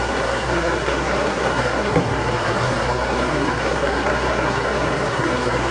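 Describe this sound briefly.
Engine of an Al-Jon Model 400 car logger/baler running steadily at a constant speed, a loud unbroken drone.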